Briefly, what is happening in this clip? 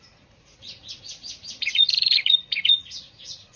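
Female prenjak calling.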